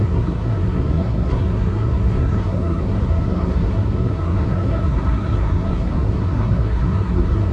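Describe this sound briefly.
A car driving at steady speed: constant road and engine rumble with a steady hum.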